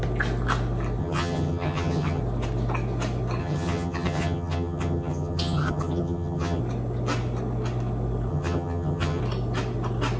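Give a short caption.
Close-miked chewing and wet mouth sounds of someone eating squid and rice, with many small clicks and smacks, over a steady low hum.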